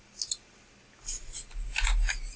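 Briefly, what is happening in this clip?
Computer mouse clicks and keyboard key presses: a few separate clicks.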